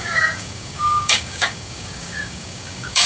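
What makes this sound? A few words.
tripod stand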